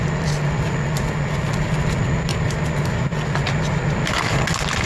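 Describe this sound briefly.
Clear plastic photocard sleeves and card holders being handled: scattered small clicks and crinkles, over a steady low hum.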